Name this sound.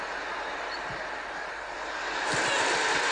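crowd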